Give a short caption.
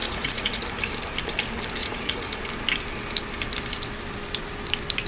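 Fry bread dough sizzling and crackling in shallow hot oil in a cast-iron skillet.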